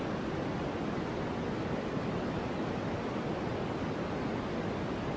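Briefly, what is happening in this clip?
Continuous white noise for sleep: an even, unchanging hiss weighted toward the deeper end, with no separate drops, gusts or events.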